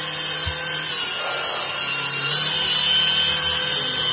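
Hand-sensing LED flying ball's tiny propeller motors running with a steady high whine, a little louder about three seconds in.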